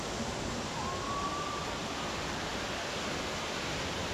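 Artificial waterfalls pouring over rockwork into a shallow pond, a steady rush of falling water. A short faint tone rises slightly about a second in.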